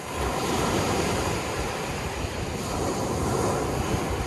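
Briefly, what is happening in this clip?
Ocean surf.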